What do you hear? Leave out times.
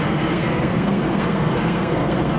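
Airbus A330-300's twin Pratt & Whitney PW4000 turbofans at takeoff thrust as the airliner departs. The jet noise is loud and steady, with a whining tone that slowly falls in pitch as it passes.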